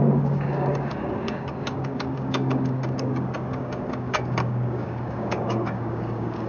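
Sharp metal clicks and ticks as two screwdrivers work an epoxied aluminum cylinder head loose over its studs on a small single-cylinder engine. A steady low hum runs underneath and stops shortly before the end.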